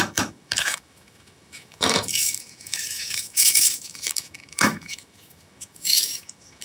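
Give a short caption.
Scratching and scraping of a small tool working pressed eyeshadow loose from a palette, among handling taps and clicks.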